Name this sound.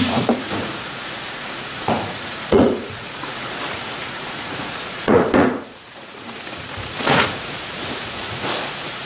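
sizzling meat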